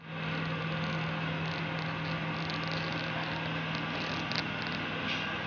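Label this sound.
hum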